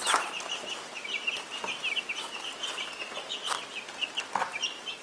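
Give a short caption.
Young, partly feathered Ameraucana chicks peeping: a steady run of short, high chirps, with a few scattered clicks among them.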